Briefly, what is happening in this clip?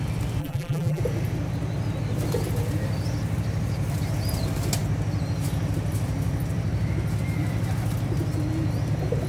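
A flock of domestic pigeons feeding: low, wavering cooing with occasional wing flaps and sharp pecking clicks on concrete, over a steady low hum.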